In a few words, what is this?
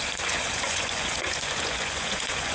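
frying food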